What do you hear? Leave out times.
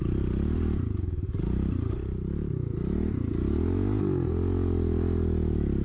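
Kawasaki KLX110 pit bike's small single-cylinder engine running while being ridden, its pitch rising and falling repeatedly as the throttle is eased on and off. Brush and the bike's rattling over rough ground add scraping and clattering.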